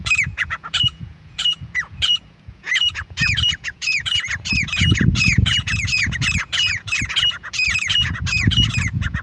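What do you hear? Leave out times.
Grey francolin calling.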